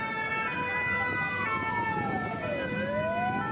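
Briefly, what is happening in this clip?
Fire engine sirens.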